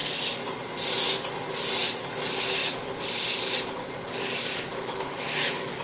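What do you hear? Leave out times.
Drill press spinning a coarse-grit flexible sanding pad against a wooden bowl to shape its base.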